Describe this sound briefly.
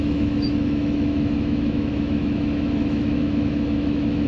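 Kobelco SK200 excavator's diesel engine and hydraulics running hard, heard from inside the cab.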